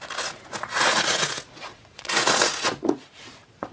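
Hook-and-loop fastener being peeled apart on a felt pouch, two long rasping rips, the first about a second long and the second shorter, as a patch or its clear card pocket is pulled off.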